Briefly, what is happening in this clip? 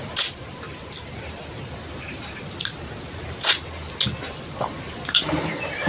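Close-up eating by hand: wet mouth smacks and chewing of rice and fish curry, with fingers squishing and mixing rice on a plate. Irregular short smacks, a few of them louder.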